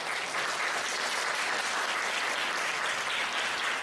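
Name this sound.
applause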